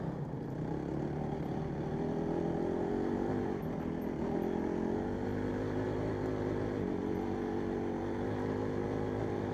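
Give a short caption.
Honda CRF trail bike's single-cylinder four-stroke engine running as it is ridden over a rough stony track, its revs rising and falling with the throttle.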